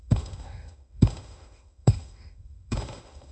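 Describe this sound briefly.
Hand tamper pounding dirt to pack it down.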